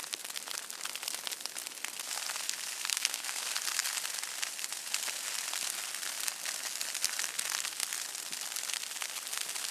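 Dry grass burning with dense, rapid crackling, set alight by a drip torch in a burnout. The crackling grows louder about two seconds in.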